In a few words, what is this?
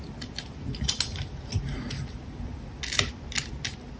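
electric screwdriver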